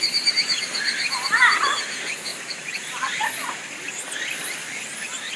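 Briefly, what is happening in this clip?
Outdoor garden ambience: small birds chirping and calling here and there.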